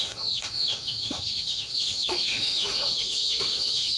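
Birds chirping steadily in the background: a dense run of short, high chirps, each falling in pitch. A single sharp click sounds just over half a second in.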